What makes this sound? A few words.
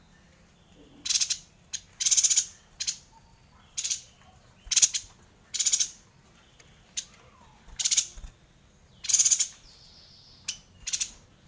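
yuhina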